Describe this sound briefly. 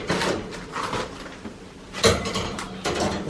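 Knocks and rattles of a metal wire rabbit cage as its door is opened.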